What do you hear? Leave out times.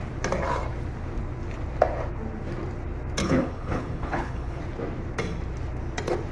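A metal spatula scraping and clinking against a metal cooking pot while shrimp are stirred, in irregular strokes with a few sharper knocks that ring briefly. A steady low hum runs underneath.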